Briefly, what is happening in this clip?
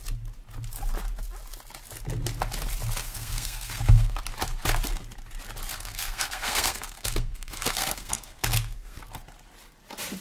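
O-Pee-Chee Platinum hockey card box and its foil packs being torn open by hand: irregular tearing and crinkling of wrapper and foil, in two long spells with a short lull between.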